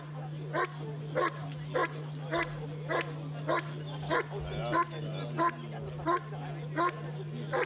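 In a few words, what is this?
dog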